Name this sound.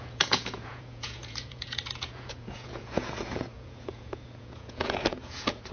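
clicks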